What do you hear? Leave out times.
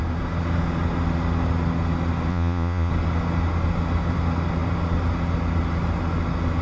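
Light touring aircraft's piston engine and propeller droning steadily in flight, heard inside the cabin with airflow hiss.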